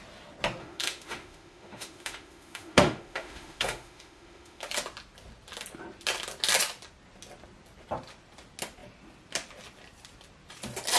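Clear protective plastic film crinkling and crackling as it is peeled off a router by hand, in scattered irregular crackles, with a denser spell of crackling near the end.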